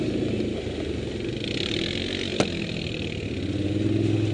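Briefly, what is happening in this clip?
Motorcycle engine running at low speed on a rough dirt track, its pitch rising and falling as the throttle is opened and closed.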